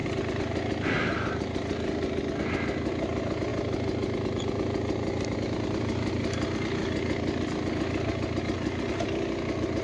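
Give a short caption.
Two-stroke engine of a 2023 Beta X-Trainer 300 dirt bike running as it is ridden.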